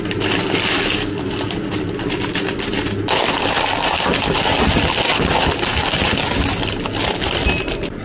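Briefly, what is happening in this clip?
Vegetable mixture sizzling faintly in oil in a frying pan and being stirred. Later a plastic instant-ramen bag crinkles loudly as it is handled and opened.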